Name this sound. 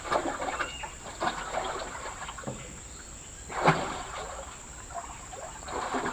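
insects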